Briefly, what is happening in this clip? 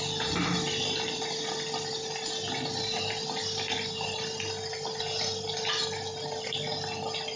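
Battered eggplant slices (baingani) sizzling as they deep-fry in hot oil in a kadhai, with scattered clinks of a metal slotted spoon against the pan as the pieces are turned. A steady hum runs underneath.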